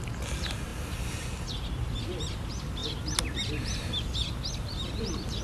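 Small birds chirping in many short, quick notes over a steady low rumble, with one sharp click a little past halfway.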